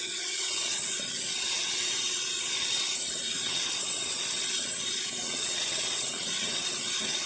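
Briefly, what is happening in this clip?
Electric hand mixer running at a steady speed, its wire beaters whisking muffin batter in a glass bowl, with a constant motor whine.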